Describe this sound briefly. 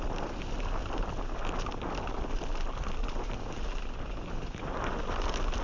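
Wind noise on the microphone and the tyres of a mountain bike rolling fast over a wet gravel trail, with frequent rattles and knocks from the bike over bumps.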